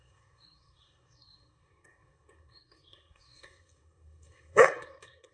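A dog barks once, loud and sudden, nearly five seconds in. Faint bird chirps sound in the quiet before it.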